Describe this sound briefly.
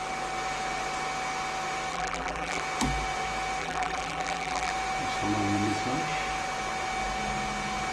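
Steady electric motor whine with a rushing air sound and a fixed high tone. A few light clicks are heard along the way.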